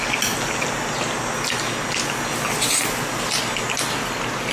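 Close-miked chewing of a mouthful of macaroni with meat sauce, with a few short sharp clicks scattered through it over a steady background hiss.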